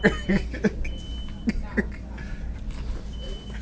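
A few short bursts of stifled laughter and breath over a steady low hum of store background noise, with three brief high steady tones scattered through.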